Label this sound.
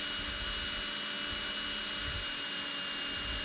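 drill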